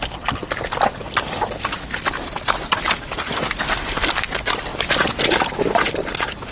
Pigs in mud eating
chewing, field-recording, munching, pigs